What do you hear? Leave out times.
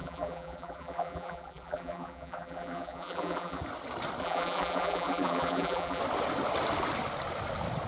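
Shallow muddy river water flowing and rippling.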